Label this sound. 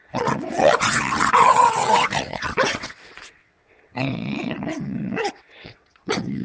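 dog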